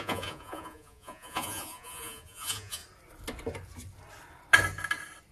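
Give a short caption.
Handling noise as a gloved hand works on the boiler's ignition electrode and its wiring leads: light scrapes, rubbing and small clicks.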